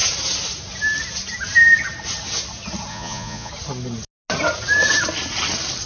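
A few short, high, whistle-like animal calls, each under half a second, over a steady hiss. The sound cuts out completely for a moment about two-thirds through.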